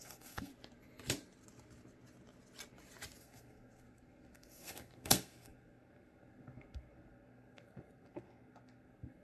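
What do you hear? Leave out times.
Pokémon trading cards flicked one by one through the hand, each card sliding off the stack with a short, soft swish: a few spread-out swishes.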